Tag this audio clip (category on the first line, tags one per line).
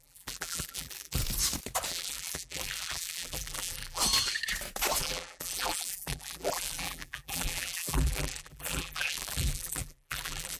Sound effects > Human sounds and actions
assassination
blood
Dare2025-09
execution
killing
slaying
stab